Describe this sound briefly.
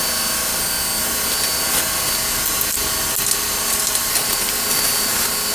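Electric potter's wheel motor running with a steady low hum and faint whine while clay is worked by hand.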